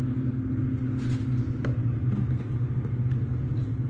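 A steady low hum, with a couple of faint clicks about one and two seconds in.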